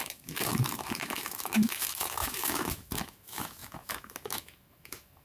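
Foil wrapper of a Yu-Gi-Oh! booster pack crinkling and tearing as it is handled and opened, a dense crackle of sharp clicks that dies down near the end.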